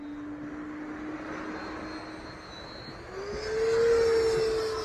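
Whine of a radio-controlled jet's 12-blade 70 mm electric ducted fan flying overhead. The steady whine climbs in pitch and grows louder about three seconds in, is loudest a second later, then eases off. This is late in a long flight on one battery, and the fan still shows no sign of its power fading.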